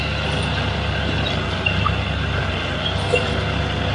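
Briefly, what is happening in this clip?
Stihl KM56 two-stroke string trimmer running steadily, its spinning line cutting grass, with a few light ticks.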